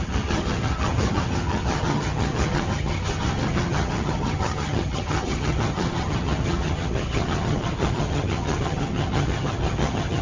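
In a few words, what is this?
steam locomotive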